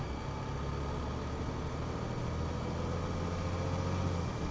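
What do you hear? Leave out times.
The Scania DSC9 diesel engine of an articulated Scania OmniCity city bus running under way.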